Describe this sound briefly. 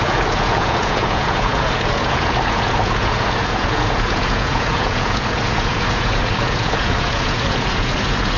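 Chicken nuggets deep-frying in a commercial fryer vat, the oil bubbling and sizzling steadily.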